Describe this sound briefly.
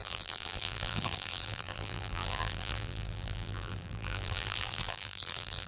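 Husky-type dogs playing in a pile of cut palm leaves: the leaves rustle in uneven bursts as the dogs push and dig through them, with now and then a dog vocalising.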